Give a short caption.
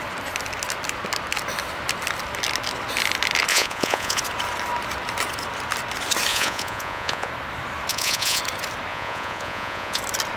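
A model railway wagon being unboxed: a clear plastic packaging tray slid out of its cardboard box and handled. Many small crackles and clicks, with a few louder scrapes of plastic against card.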